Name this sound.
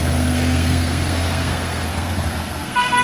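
road vehicle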